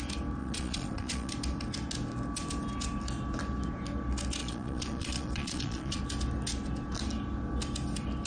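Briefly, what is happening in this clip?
Serrated kitchen knife scraping and cutting the spiny peel off a maxixe (West Indian gherkin): a rapid, irregular run of small crisp clicks and scrapes.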